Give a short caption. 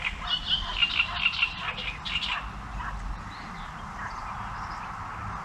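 Frogs croaking in a chorus.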